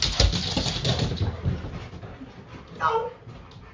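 Siberian huskies scrambling about, with quick clicks and clatter of claws on a hard floor in the first second or so. About three seconds in, a husky gives a short whine.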